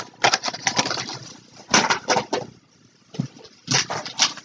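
Packaged toys and a cardboard shipping box being handled and rummaged through: rustling with small knocks, in three short bursts.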